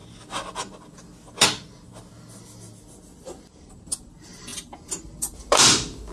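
Light taps and clicks of thin wooden strips, popsicle-stick shims and plywood runners, being set into the steel miter slots of a table saw top, with one sharper click about a second in. A brief louder rustle comes near the end.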